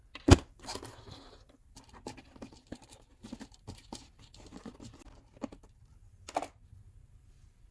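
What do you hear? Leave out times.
Handling noises as a toy RC bus is taken out of its cardboard and plastic packaging: scattered clicks, knocks and short rustles.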